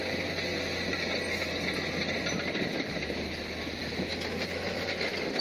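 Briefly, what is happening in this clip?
Crawler bulldozer running steadily, its diesel engine mixed with the metallic clatter and squeal of its steel tracks.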